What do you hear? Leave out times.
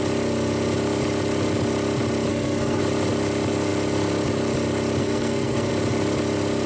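Suzuki GS500 air-cooled parallel-twin engine idling steadily, being warmed up to operating temperature for a compression test.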